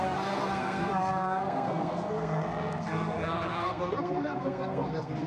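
Folkrace cars' engines running hard on the track: a steady, high-revving drone, with the pitch wavering slightly as they lift and accelerate.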